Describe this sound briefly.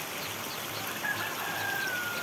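Steady rush of running water from a small stream.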